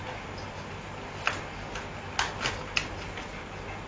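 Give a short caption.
Fish snatching food at the aquarium water surface.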